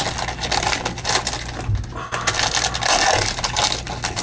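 Foil wrappers of Panini Select football card packs crinkling irregularly as they are handled. The crackling is stronger near the start and again about three seconds in.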